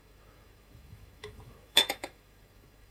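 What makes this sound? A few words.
glass clink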